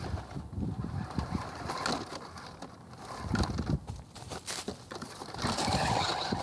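Radio-controlled truck driving over dry grass, with many short crackles. It comes close past the microphone about six seconds in, where a motor whine rises out of the noise. Wind buffets the microphone underneath.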